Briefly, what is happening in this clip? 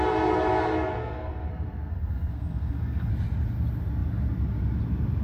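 Norfolk Southern diesel locomotive's air horn sounding a chord in five blasts: the fourth is short and the last is held longest, ending in the long-long-short-long grade crossing signal. Under it.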